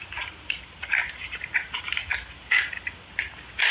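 Small plastic clicks and scrapes from a Beyblade Burst Sparking string launcher being handled and readied. Near the end comes one loud, short rasp of its cord being pulled, and the launcher jams instead of releasing the top.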